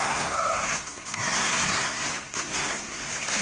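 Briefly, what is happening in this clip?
Dry banana leaves rustling and crackling in irregular bursts as they are handled and packed into a cricket-rearing box.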